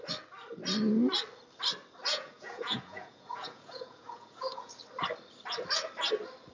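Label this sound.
dog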